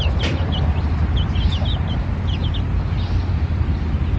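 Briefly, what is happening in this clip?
Asil chick peeping in short, high cheeps throughout.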